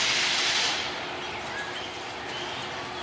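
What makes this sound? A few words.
hiss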